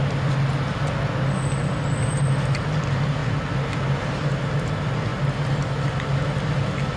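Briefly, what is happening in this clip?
A steady low mechanical hum, with a few faint clicks.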